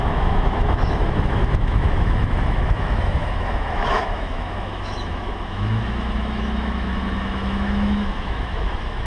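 Wind buffeting and low road rumble on a camera mounted on the bonnet of a car rolling slowly downhill, with a steady engine hum from about six to eight seconds in. A couple of sharp clacks near the end.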